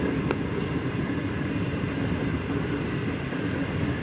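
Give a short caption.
Pakistan Railways ZCU-30 diesel-electric locomotive passing close by.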